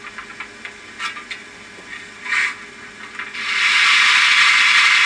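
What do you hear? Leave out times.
Sound decoder in a model steam locomotive playing steam effects through its small speaker.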